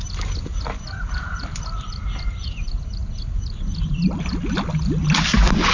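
A heavy splash in a small muddy pond: a sharp slap of water about five seconds in, then about a second and a half of spraying, splashing water.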